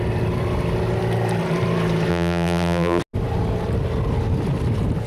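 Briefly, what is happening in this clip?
Motorboat engine running steadily under way, a low even hum over the rush of wind on the microphone and water noise.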